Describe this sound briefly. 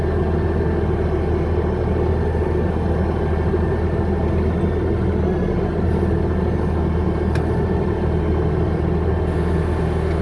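Engine of a machine fitted with a dozer blade, running at idle.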